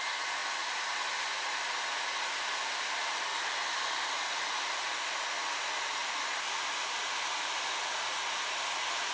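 Handheld hair dryer switched on and running, giving a steady rush of blown air with its fan motor.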